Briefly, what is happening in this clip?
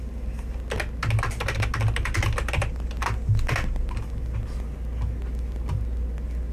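Typing on a computer keyboard.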